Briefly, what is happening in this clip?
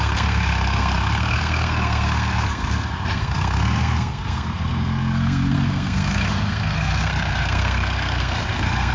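Diesel farm tractor engine running under load as it pushes and levels loose soil with its front blade.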